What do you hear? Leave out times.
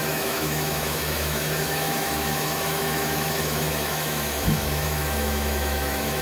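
Upright vacuum cleaner running steadily on carpet, its motor hum swelling and easing a little as it is pushed back and forth. It is powered from an APC battery backup that has been unplugged from the wall and is running on battery; the unit's light is blinking red, a sign it is not happy with the load.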